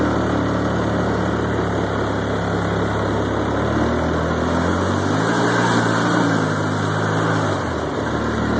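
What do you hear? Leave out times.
Polaris ATV engine running under way, its pitch dipping and rising several times as the throttle is eased off and opened again.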